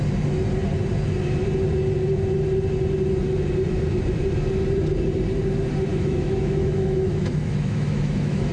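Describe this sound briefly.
Caterpillar 973C track loader's diesel engine running steadily under load, heard from inside the cab.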